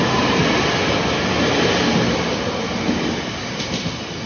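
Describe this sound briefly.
Taiwan Railways EMU900 electric multiple unit pulling away from the platform. A steady low hum while it stands gives way to a whine that rises in pitch as it accelerates.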